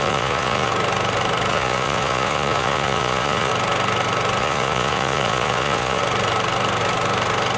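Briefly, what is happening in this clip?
A steady mechanical drone with a low hum and a few held tones, even in level and unchanging throughout.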